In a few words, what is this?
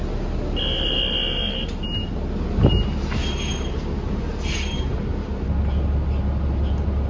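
bus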